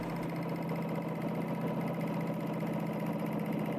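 Usha Janome 450E computerised embroidery machine stitching a design, its needle running in a rapid, even rhythm over a steady motor hum.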